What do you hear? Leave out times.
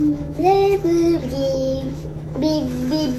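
A young girl singing a wordless tune in two short phrases, holding notes that step up and down.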